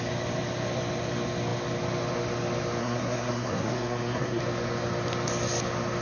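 A steady machine hum with several fixed tones over a background hiss. A short hiss is heard about five and a half seconds in, and a click near the end.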